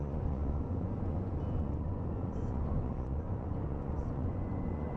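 Car driving steadily along an asphalt highway, heard from inside the cabin: a steady low drone of engine and tyre noise.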